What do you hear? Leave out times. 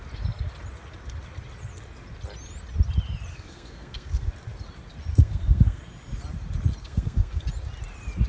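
Hoofbeats of a ridden three-year-old mustang on the deep sand of a pen.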